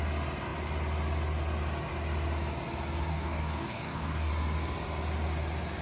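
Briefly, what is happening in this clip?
Several diesel tractor engines, the Massey Ferguson 385's 85 hp four-cylinder among them, running steadily under heavy load while pulling a loaded sugarcane trolley, with a deep, pulsing throb.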